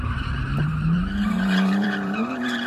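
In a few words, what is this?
car engine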